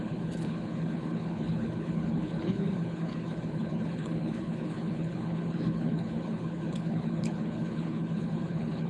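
Steady low machine hum that holds one pitch throughout, with a few faint clicks over it.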